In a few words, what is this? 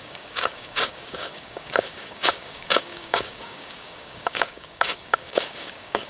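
knife chopping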